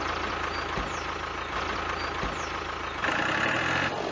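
Engine idling steadily with a low hum and two brief low thumps. A little over three seconds in, a brighter buzzing layer joins in.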